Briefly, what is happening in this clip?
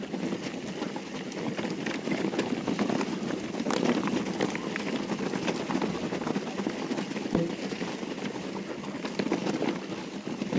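Mountain bike riding down a rough dirt trail: tyres rolling over dirt and rock and the bike rattling.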